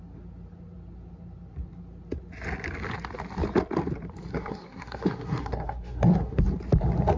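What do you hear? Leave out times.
Plastic toy garbage truck being worked by hand.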